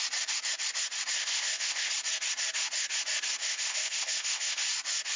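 Abrasive sanding block rubbed quickly back and forth by hand along a rusty steel bow saw blade, an even scratchy scraping of several strokes a second, taking rust and high spots off the blade.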